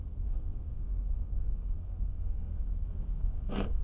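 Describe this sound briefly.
Steady low road and engine rumble inside a moving car, picked up by a dashcam.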